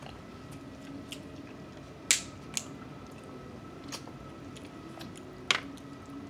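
A person eating mussels and snow crab legs: quiet chewing with a few sharp clicks and snaps from the mouth or shells, the loudest a little under two and a half seconds in, more near the end.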